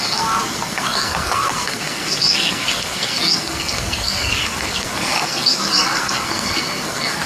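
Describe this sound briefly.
Background birdsong: many short, high chirps and quick upward notes from several small birds.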